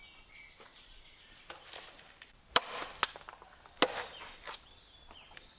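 Axe chopping lamb on a wooden stump chopping block: a few sharp chops, the loudest three coming between about two and a half and four seconds in. Birds chirp throughout.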